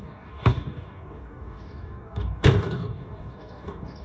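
A basketball hitting hard surfaces in outdoor play: a sharp hit about two-thirds of a second in, then a softer knock and a louder hit with a short ring about two and a half seconds in.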